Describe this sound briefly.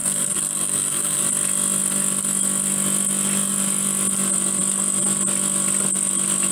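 Scratch-built horizontal oscillating-cylinder (wobbler) model steam engine running fast under steam pressure.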